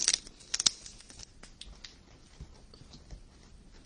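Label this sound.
plastic sleeve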